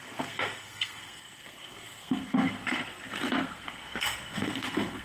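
Dishes being handled: a single knock, then a run of short clinks and knocks in the second half, as clay pots and crockery are moved and set down on the table.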